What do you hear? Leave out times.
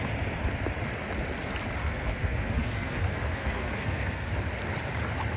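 Steady rushing outdoor noise with a low, fluttering rumble underneath, unchanging throughout.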